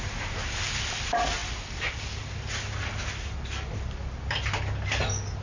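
A single sharp knock with a brief ring about a second in, over faint scattered ticks; a short high chirp near the end.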